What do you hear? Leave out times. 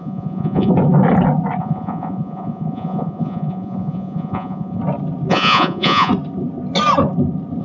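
Steady in-cabin drone of a car's engine and tyres driving down a gentle hill slope.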